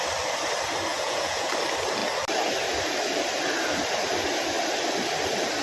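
Steady rushing of a stream or waterfall, an even roar of water.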